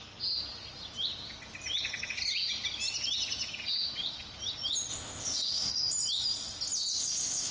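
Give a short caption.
Birds chirping, with repeated high chirps and quick trills.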